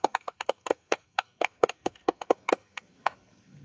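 A fast, uneven run of sharp hand claps, about five or six a second, thinning out and stopping about three seconds in.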